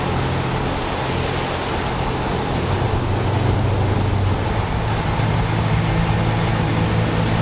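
Surf breaking and washing up the beach, a steady rush of white water with a constant low rumble underneath.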